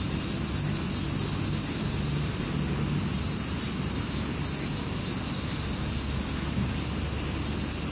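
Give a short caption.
Insects in the grass and vegetation droning continuously: a steady, high-pitched buzzing that does not change in pitch or level.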